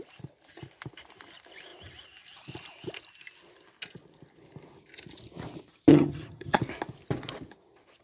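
Irregular knocks and clunks on a small boat's hull as it is paddled and gear is handled, with light water sloshing; one heavy thump about five and a half seconds in, followed by several sharper knocks.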